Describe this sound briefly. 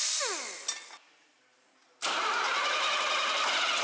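A pneumatic air wrench runs free with a steady whine and air hiss.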